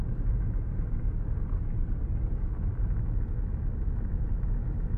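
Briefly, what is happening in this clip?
A car driving steadily along a rough, winding road: a continuous low rumble of engine and tyre noise.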